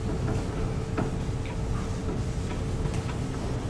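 A chalkboard eraser wiping across a blackboard: a faint rubbing with a few soft, scattered ticks.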